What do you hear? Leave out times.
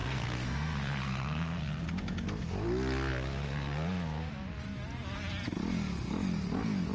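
Motocross dirt bike engine revving up and down as it is ridden round the track, heard from the rider's helmet camera.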